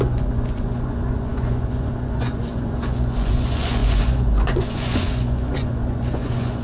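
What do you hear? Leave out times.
Kitchen clatter of utensils and trays.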